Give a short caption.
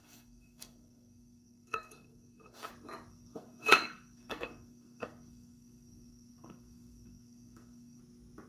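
Scattered metal clicks and knocks of a Stoeger double-barrel coach gun's barrels, receiver and forend being handled while being fitted together.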